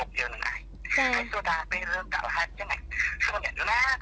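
Speech only: continuous talk in Khmer, with no other sound standing out.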